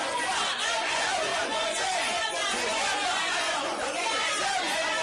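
A man and a woman praying aloud at the same time, their loud voices overlapping without a pause.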